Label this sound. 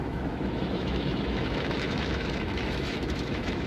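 car wash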